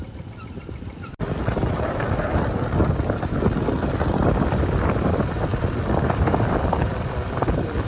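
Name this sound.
motorcycle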